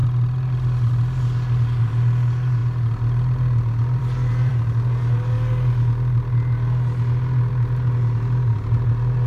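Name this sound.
snowmobile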